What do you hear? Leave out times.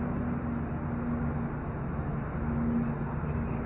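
Steady low mechanical hum over a constant background of outdoor noise.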